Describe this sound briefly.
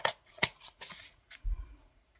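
Scissors cutting through card stock in a series of short, irregular snips.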